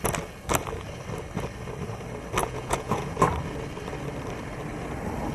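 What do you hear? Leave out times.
Riding noise from a Moulton bicycle on a paved path: a steady hiss of tyres and moving air with scattered clicks and rattles.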